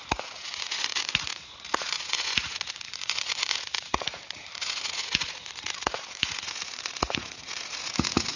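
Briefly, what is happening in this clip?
Aerial fireworks firing shot after shot.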